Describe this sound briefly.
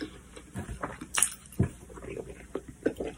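Close-up chewing of food with the mouth closed, a run of soft irregular wet clicks and smacks, with a few sharper clicks from a metal fork working through food on a paper plate.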